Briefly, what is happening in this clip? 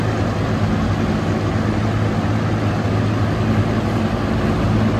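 Box fan running steadily on an old full-size McMillan shaded-pole motor: a constant low electrical hum under the rush of air off the spinning blades.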